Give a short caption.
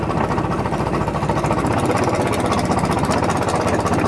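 Gasser drag car's engine, fed through twin intake stacks, running steadily at low speed as the car rolls along, heard from inside the cabin.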